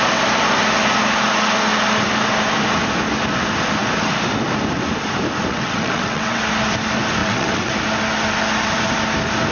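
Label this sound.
engine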